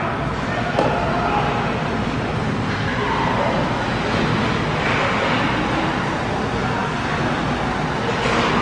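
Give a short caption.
Ice hockey game in an echoing rink: indistinct shouting and chatter of players and spectators over the scrape of skates, with an occasional clack of a stick.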